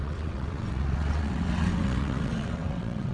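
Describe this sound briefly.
A road vehicle passing on the street.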